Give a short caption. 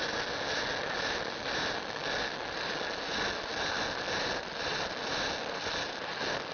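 E6010 stick-welding (SMAW) arc crackling and spitting continuously as a root pass is run on an open-root steel butt joint. This is the aggressive arc of a 6010 rod, a dense, fast crackle that flutters slightly in loudness as the rod is whipped along the joint.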